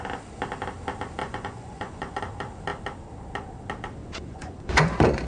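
A quick, uneven run of sharp ticks, then two louder knocks about four and a half seconds in.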